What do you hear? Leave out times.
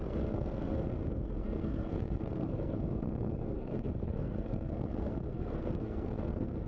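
Motorcycle cruising at steady highway speed: wind rushing and buffeting over the microphone, with a steady engine drone underneath.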